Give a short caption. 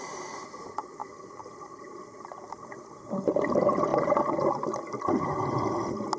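Scuba diver breathing through a regulator underwater.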